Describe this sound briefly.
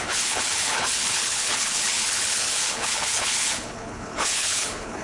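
Oxy-fuel cutting torch flame hissing steadily while the steel plate is heated.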